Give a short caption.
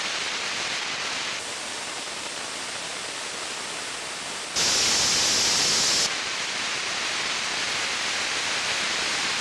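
Firework fountains spraying sparks with a steady rushing hiss.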